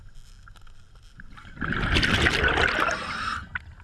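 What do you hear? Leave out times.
Scuba diver breathing through a regulator underwater: hissing inhalations and loud bubbling exhalations.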